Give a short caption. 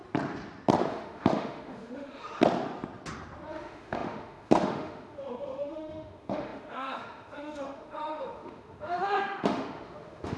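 Padel ball being hit with rackets and bouncing off the court floor and glass walls: a string of sharp, irregular knocks, with voices in between.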